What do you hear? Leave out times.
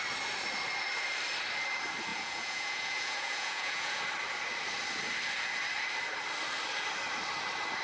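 Saab Gripen F-39 fighter jet engines running steadily on the runway: a dense, even jet noise under a high, steady whine.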